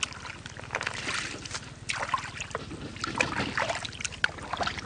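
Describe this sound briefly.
Hands and bare feet splashing and squelching in shallow muddy water, irregular sloshes and splashes throughout.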